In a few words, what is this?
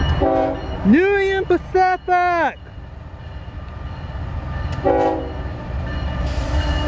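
train horn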